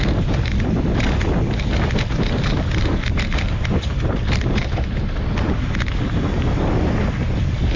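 Wind rushing hard over the microphone of a mountain bike speeding down a dirt singletrack, with knobby tyres rolling over dirt and rocks and frequent sharp clicks and rattles from the bike.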